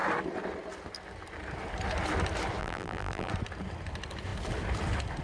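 Mountain bike rolling fast down a dry, loose dirt trail: tyres crunching over soil and grit, with the bike rattling over bumps. The noise stops abruptly near the end.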